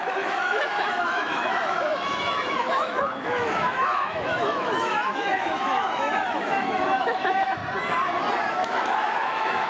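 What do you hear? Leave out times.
Spectators in a gym shouting, yelling encouragement and talking over one another during a wrestling bout.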